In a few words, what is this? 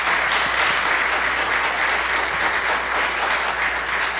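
applause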